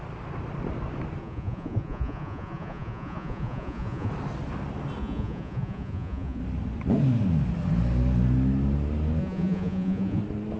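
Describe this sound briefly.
Riding on a motorbike through city traffic: steady engine hum and road noise.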